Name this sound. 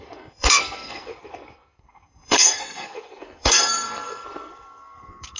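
pistol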